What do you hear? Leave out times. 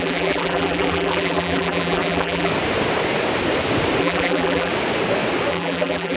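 Steady wash of ocean surf breaking on the beach, mixed with wind.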